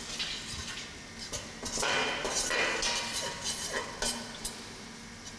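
Metal slotted ladle scraping and clinking against a stainless steel pot while stirring tomato and pepper paste frying in oil. The loudest scrapes come about two to three seconds in.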